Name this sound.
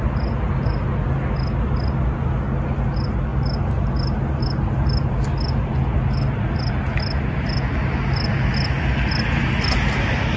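cricket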